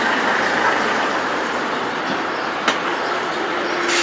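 Scania Citywide Hybrid city bus standing at a stop with a steady hum. A sharp click comes about three seconds in, followed by a faint steady tone, and a short hiss of released air sounds near the end as the bus readies to pull away.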